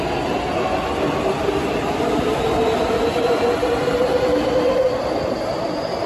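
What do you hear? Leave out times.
Taipei Metro train pulling out of an underground station, wheels running on the rails with a motor whine that rises steadily in pitch as it gathers speed.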